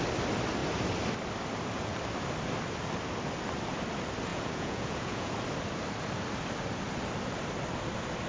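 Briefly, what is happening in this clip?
Waterfall and river rapids rushing: a steady, dense hiss of falling white water.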